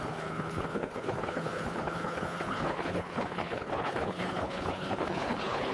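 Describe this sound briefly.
Johnson 15 hp outboard motor driving an aluminum jon boat at speed.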